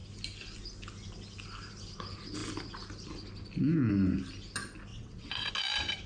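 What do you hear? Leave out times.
Knife and fork clinking and scraping on a ceramic plate while eating, in scattered sharp clicks.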